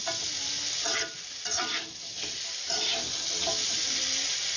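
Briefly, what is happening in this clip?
Food frying in hot oil in a pan: a steady sizzle, with frequent short scrapes and knocks as it is stirred and turned with a spatula.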